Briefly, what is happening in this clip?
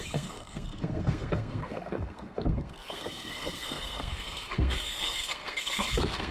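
Water slapping and sloshing against a plastic kayak hull, with small knocks and clicks from the boat and gear.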